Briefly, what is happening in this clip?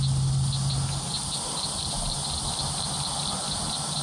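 Insects calling steadily.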